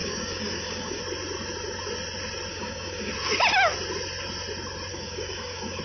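Paddy thresher running steadily, a constant whirring hiss from the threshing drum and the straw being blown through. A little past halfway a brief, loud, wavering cry falling in pitch rises over it.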